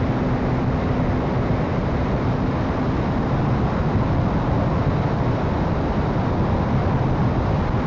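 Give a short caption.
Radio-controlled P-51 Mustang model in flight, its engine and propeller running steadily under a heavy rush of wind over the onboard microphone, with a faint engine hum that comes and goes as it manoeuvres.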